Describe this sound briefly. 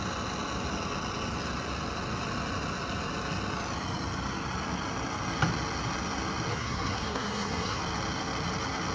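Handheld propane torch burning with a steady hiss.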